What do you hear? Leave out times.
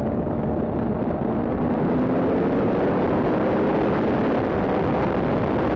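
Yamaha R1 inline-four engine at high revs on a track lap, heard through heavy wind rush at speed.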